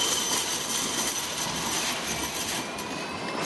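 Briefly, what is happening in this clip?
Light rail tram wheels squealing on the curved track through a street junction.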